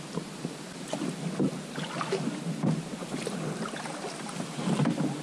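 Rowing an inflatable PVC boat through a shallow riffle: oars dipping and splashing with a handful of short knocks, the loudest about two and a half seconds in, over the low rush of moving water.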